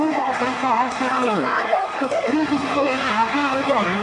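Race announcer's continuous commentary over loudspeakers, with spectators' voices shouting and cheering underneath.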